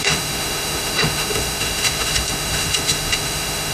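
Small plastic clicks and taps from hands fitting a coolant reservoir and its bracket onto a model engine's radiator: two sharp clicks at the very start, another about a second in, then a few faint light ticks.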